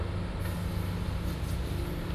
Construction site, Excavator, Traffic sound
Taoyuan City, Taiwan